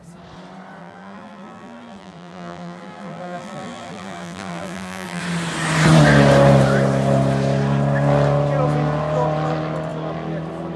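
Peugeot 308 Cup race car with a 1.6-litre turbocharged engine approaching at speed, passing close by about six seconds in with a drop in pitch, then pulling away. The engine grows steadily louder as it nears and is loudest as it passes.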